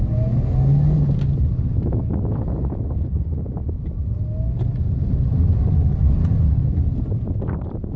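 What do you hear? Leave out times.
Toyota Starlet's engine revving hard as the car launches and is driven through a cone slalom, its pitch rising and falling with the throttle.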